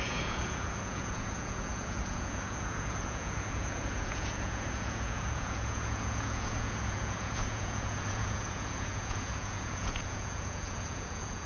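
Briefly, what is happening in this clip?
Night insects, crickets, giving one steady high-pitched trill, over a low rumble and a few faint clicks.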